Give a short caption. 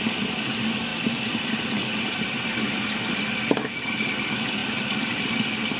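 Kitchen tap running steadily into a stainless-steel sink, the stream splashing over baby bottles being washed under it. A few light knocks sound along the way.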